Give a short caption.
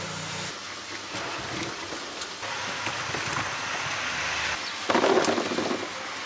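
Street traffic noise from passing vehicles.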